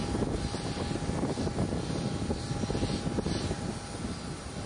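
Airport apron noise beside a parked jetliner and its towbar tug: a steady low rumble with a constant high whine.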